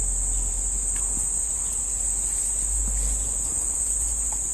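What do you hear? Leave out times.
Crickets chirring in a faint, steady, high-pitched chorus over a low rumble.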